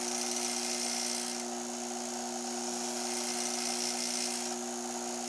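Craftsman 6-inch bench grinder running steadily at full speed on its 3600 RPM electric motor: a constant hum with a high hiss over it.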